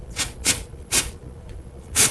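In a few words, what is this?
aerosol spray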